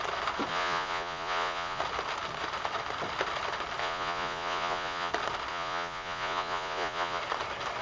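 Steady rain pattering on and around a car's roof, an even hiss full of small drop ticks.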